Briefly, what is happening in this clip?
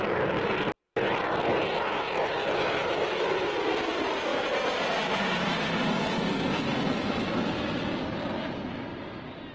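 F-14 Tomcat fighter jet making a low pass in afterburner.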